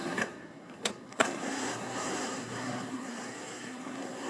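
Electric blender pulsed on chopped peas, scallions, garlic and basil. The motor cuts out about half a second in and there are two clicks. It then starts again and runs steadily with a high whine.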